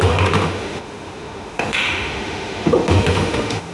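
Sharp clicks of a pool cue and balls on a jump shot, with a pair of hard clicks close together about two seconds in.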